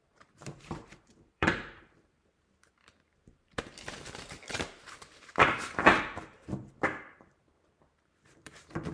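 A deck of tarot cards being shuffled by hand: a series of short shuffling bursts with brief pauses between them, the loudest about five and a half seconds in.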